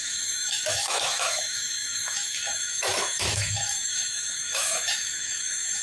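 A ladle stirring soup in a steel pot, knocking lightly against the pot several times at irregular intervals.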